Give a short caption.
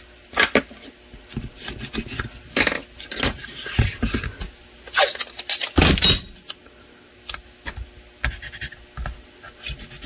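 Hands taping up a pistol-and-flashlight mock-up with blue painter's tape on a cutting mat: scattered clicks, knocks and tape rustling.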